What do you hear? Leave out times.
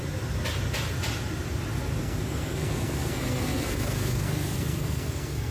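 Steady low rumble of street traffic.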